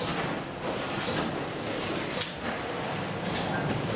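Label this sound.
factory machinery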